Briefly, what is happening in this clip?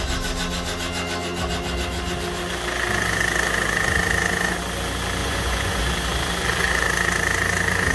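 Belt grinder running with its motor humming while a steel knife blade is ground on the abrasive belt.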